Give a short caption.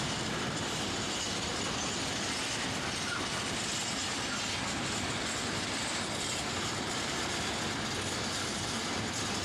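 Long intermodal container freight train passing close by: a loud, steady clatter and rumble of wagon wheels on the rails, with rhythmic clickety-clack.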